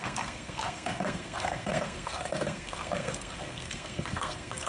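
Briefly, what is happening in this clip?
A dog crunching dry kibble, with short irregular crunches and pauses between them.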